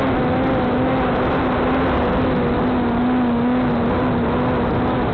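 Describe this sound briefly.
Motor and propeller of an RC-flown Lidl throw glider running at a steady, slightly wavering pitch over loud wind rush, heard from the aircraft's onboard camera.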